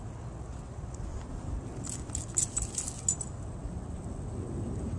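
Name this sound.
dog collar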